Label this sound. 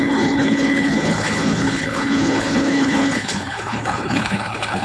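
car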